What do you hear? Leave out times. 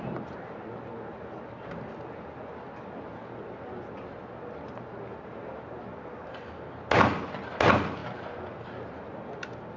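12-gauge shotguns fired in skeet doubles.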